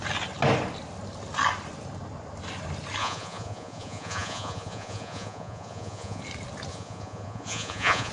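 Thick cheese-studded batter being stirred by hand in a glass mixing bowl: irregular wet stirring strokes, with one sharp knock of the utensil against the glass about half a second in.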